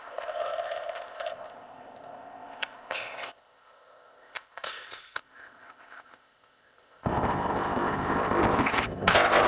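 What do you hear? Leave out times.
Skateboard wheels rolling over concrete and tiles, with sharp clacks of the board hitting the ground as tricks are popped and landed.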